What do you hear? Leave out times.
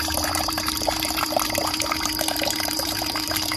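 Pond water splashing and pouring continuously, with many small splashes close together, over a steady low hum.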